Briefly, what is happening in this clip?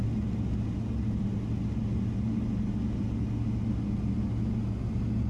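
Steady cabin rumble inside a Boeing 777-300ER on the ground, its GE90-115B engines at idle, with an unchanging low hum throughout.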